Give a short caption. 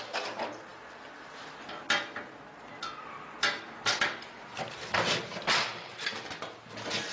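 Irregular clanks and knocks of hard metal parts being handled and struck, a dozen or so sharp hits at uneven intervals.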